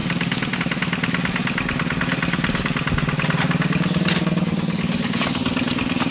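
Motorcycle engine running steadily: a low, even hum with a fast, regular ticking over it.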